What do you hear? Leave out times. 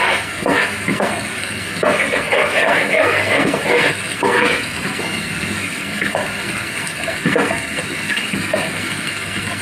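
A ladle clinking and scraping as batter is stirred.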